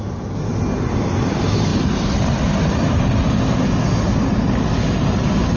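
Air-ambulance helicopter running on the ground with its rotor turning as it gets ready to lift off. A steady rushing drone grows louder over the first couple of seconds and then holds, with a thin high whine over it.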